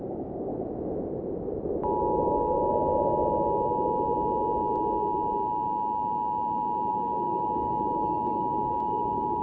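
Emergency Alert System attention signal: two steady tones sounded together in a harsh, unbroken beep, starting about one and a half seconds in and holding for about eight seconds. It is the alert that heralds a broadcast winter storm warning. A low rushing noise runs underneath.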